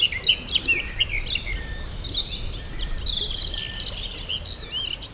La Fuentona, Soria, Spain - Paisagem sonora de La Fuentona - La Fuentona Soundscape
Paisagem sonora de La Fuentona em Soria, Espanha. Mapa Sonoro do Rio Douro. Soundscape of La Fuentona in Soria, Spain. Douro river Sound Map.